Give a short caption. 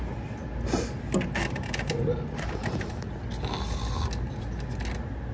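Light metallic clicks and scrapes from cable-operated hose clamp pliers being worked onto a spring hose clamp.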